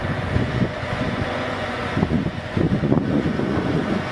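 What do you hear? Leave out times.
Engines of a heavy-haul truck convoy running steadily as the trucks roll past, with wind buffeting the microphone.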